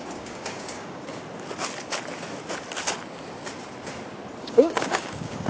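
Hardware cloth wire mesh clinking and rattling lightly in a few scattered clicks as it is pressed down and bent around the armature.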